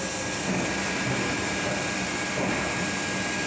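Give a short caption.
Laser cutting machine cutting 2 mm stainless steel sheet.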